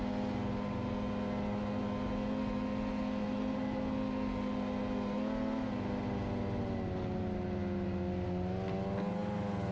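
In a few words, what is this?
snowmobile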